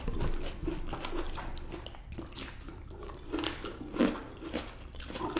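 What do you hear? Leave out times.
Fresh black grapes being bitten and chewed close to the microphone: wet squishing with a dense run of irregular juicy clicks and crackles.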